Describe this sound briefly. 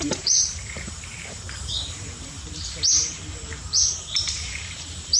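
A bird calling.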